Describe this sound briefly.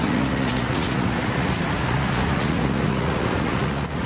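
Steady traffic on a busy multi-lane city road: cars and other motor vehicles running and passing, with a low engine hum that swells and fades as vehicles go by.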